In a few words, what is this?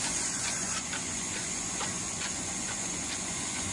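band saw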